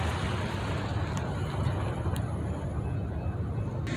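Steady low rumble of road traffic from the street, with no distinct events.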